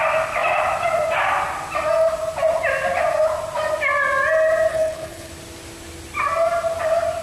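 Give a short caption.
A pack of beagles baying out of sight, several voices overlapping, as hounds give when running a rabbit's track.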